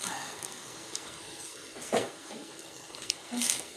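A few scattered knocks and clinks of a big cooking spoon against a pot: one about two seconds in and two more near the end.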